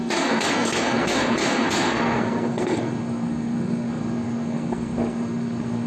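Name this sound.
steel part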